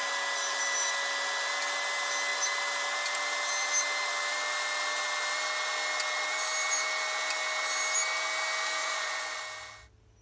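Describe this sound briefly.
Jointer (surface planer) running: a steady machine hum whose pitch creeps slowly upward, over a hiss of noise.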